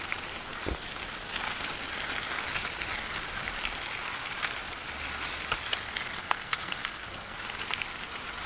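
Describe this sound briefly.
Bicycle tyres rolling over gravel: a steady crunching hiss with many small scattered clicks of loose stones.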